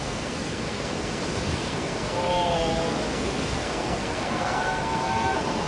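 Heavy big-wave surf breaking and churning, a steady rushing hiss mixed with wind on the microphone. Faint short calls, like distant shouts, come through about two and a half seconds in and again near the end.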